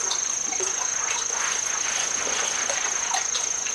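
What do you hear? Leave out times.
Lathered body towel scrubbing skin, a run of short irregular rubbing strokes over a steady high-pitched whine.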